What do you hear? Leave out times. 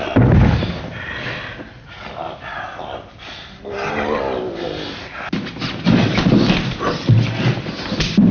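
Two heavyweight wrestlers grunting and growling with strain as they grapple in a clinch.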